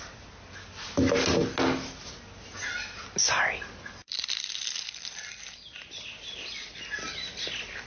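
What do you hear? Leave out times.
A foam takeout box handled on a wooden table, with scattered sharp knocks and clicks.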